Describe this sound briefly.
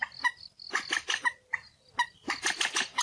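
Common moorhen (Gallinula chloropus) giving its harsh fighting call.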